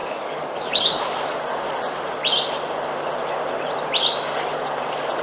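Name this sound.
bird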